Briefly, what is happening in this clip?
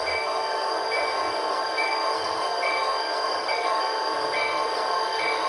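Sound-equipped HO scale SD40-2 model locomotive playing diesel sounds from its SoundTraxx Econami decoder through small sugar-cube speakers.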